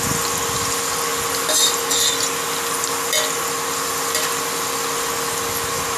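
Sliced onions and cashews sizzling as they fry in oil in a steel pressure cooker, stirred with a spatula that scrapes and clicks against the pot a few times. A steady hum runs underneath.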